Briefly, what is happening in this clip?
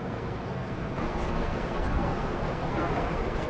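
Steady outdoor background noise.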